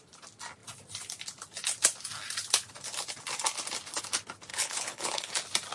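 Paper gift wrapping crinkling and rustling as it is handled and pulled open by hand, in many irregular crackles.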